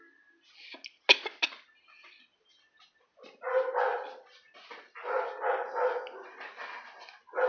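Dogs play-fighting: two sharp knocks about one and a half seconds in, then a dog barking and growling in several short rough bursts as a Belgian Malinois puppy pesters an older dog.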